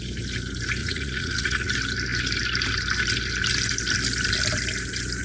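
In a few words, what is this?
water tap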